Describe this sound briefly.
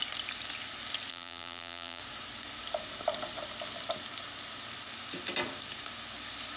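Sliced red onion, garlic and ginger sizzling in hot oil in a nonstick pan, with a wooden spatula stirring and knocking against the pan now and then.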